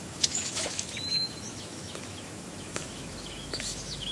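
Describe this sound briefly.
Outdoor ambience fading in from silence: a steady background noise with birds chirping and a few sharp clicks over it.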